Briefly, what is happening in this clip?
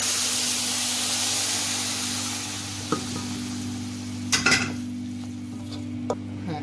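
Hot water poured into a hot pan of fried basmati rice and peas.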